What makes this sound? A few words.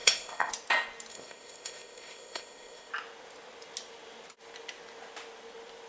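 measuring spoons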